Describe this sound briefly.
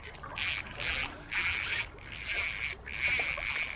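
Fishing reel working during a fight with a hooked fish.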